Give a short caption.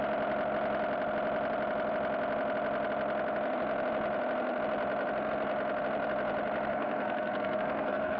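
Car engine idling steadily, an even drone that neither revs nor changes.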